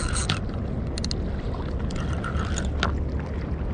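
Spinning reel being cranked to fight a hooked fish, its gears whirring in short spells, over a steady low rumble.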